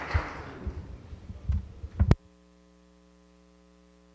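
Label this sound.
applause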